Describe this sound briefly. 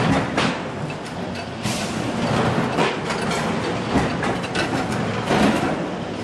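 Workshop noise from stainless steel kitchen sink production: a steady machinery din with frequent, irregular clanks and knocks of metal.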